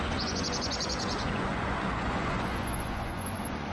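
Steady street traffic noise as a red double-decker bus drives by, with a short run of bird chirps from about half a second to one and a half seconds in.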